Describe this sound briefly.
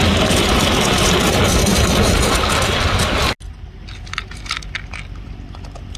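Steady rush of a moving recumbent trike: tyre rolling noise and wind on the microphone.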